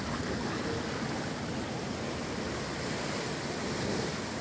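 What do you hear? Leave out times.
Heavy surf from a spring high tide breaking against a sea wall: a deep, steady rush of water with no pauses.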